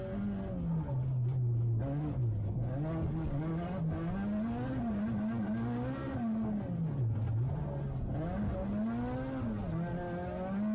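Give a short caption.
Renault Clio R3 Max rally car's engine at full stage pace, heard from inside the cabin. The revs climb and fall again and again as the car accelerates, brakes and changes gear.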